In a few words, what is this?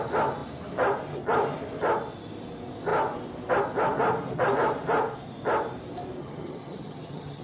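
dog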